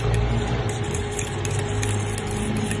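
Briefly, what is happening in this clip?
A spoon stirring coconut milk and curry powder in a bowl, with scattered clinks of the utensil against the bowl.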